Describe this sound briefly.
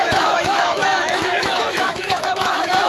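A crowd of student protesters shouting slogans together, many voices overlapping in a loud, continuous din.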